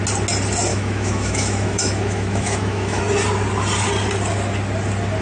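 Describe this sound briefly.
Steel spoon clinking and scraping against a steel bowl while mixing marinated fish pieces.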